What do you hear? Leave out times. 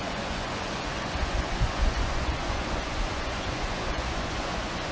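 Whitewater rapids of a mountain creek rushing over rocks and fallen logs, a steady rush of water.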